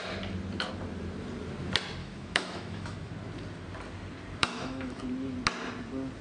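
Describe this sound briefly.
Hammer striking a chisel to cut a mortise into a wooden beam.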